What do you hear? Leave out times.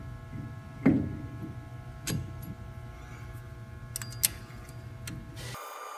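An aluminum disc being handled against a steel lathe chuck: a few separate metal knocks and clinks.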